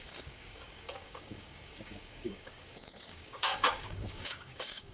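Stick arc welding on a steel stair joint: the arc crackles and hisses in short bursts, about three times, with a few sharp metallic clicks in between.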